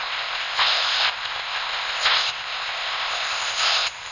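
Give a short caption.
Radio static: a steady hiss with crackles and pops.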